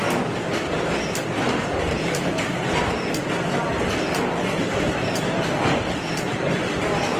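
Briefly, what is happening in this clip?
Otto 15 hp horizontal single-cylinder gas engine running, its flywheels turning, with a steady mechanical clatter and regular sharp clicks.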